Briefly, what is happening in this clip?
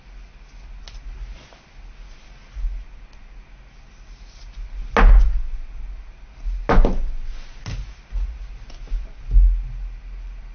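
A trading card being slid into a clear rigid plastic top loader and handled, with a few sharp knocks and clicks.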